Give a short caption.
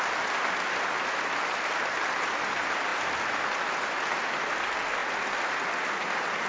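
Audience applauding steadily, a dense, even clapping that keeps the same level throughout.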